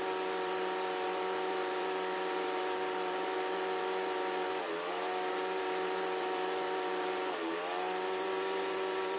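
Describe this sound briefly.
An engine running steadily.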